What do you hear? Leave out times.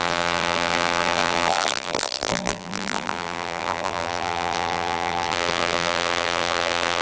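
A car engine running slowly as its tyre rolls over plastic toys.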